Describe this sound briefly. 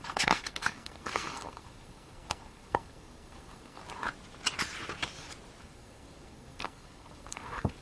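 Pages of a photobook being turned by hand.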